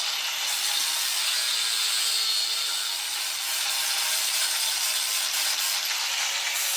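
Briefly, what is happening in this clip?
Angle grinder running steadily against steel car bodywork, grinding a freshly welded-in patch clean where rusted metal was cut out.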